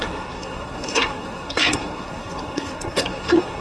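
A few faint metal clicks and taps from the Dell PowerEdge R620's side pins dropping into the notches of its sliding rails' inner members as the server is lowered in. The loudest comes a little before halfway.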